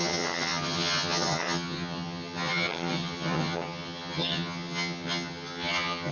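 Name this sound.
noodle slurping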